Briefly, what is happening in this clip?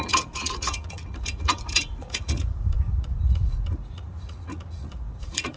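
Irregular metallic clicks, clinks and jingling as a brake pad and a clamp are handled and fitted, over a low steady hum.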